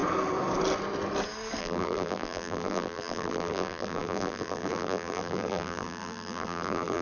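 Dried okra being beaten into a pot of stew: a steady low hum under rapid scraping and clicking of the utensil in the pot, the hum stopping near the end.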